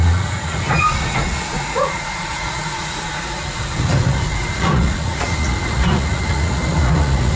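Steam locomotive heard from inside the cab: a steady hiss and rumble of steam, with a few short metallic clunks and knocks.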